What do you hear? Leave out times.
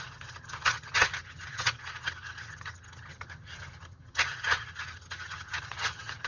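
Necklace and costume jewelry handled by hand: chain links and beads clinking and rattling in many small, irregular clicks.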